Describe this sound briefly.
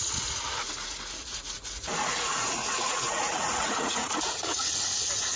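Water jetting from a pistol-grip garden-hose nozzle onto an ATV's plastic fenders and knobby tyre. The spray gives a steady hiss that shifts in tone several times as the jet moves across different surfaces, with a few sharp knocks along the way.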